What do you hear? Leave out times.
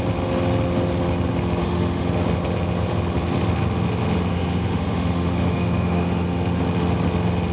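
Cessna 150's Continental O-200 four-cylinder engine and propeller running steadily at an even speed.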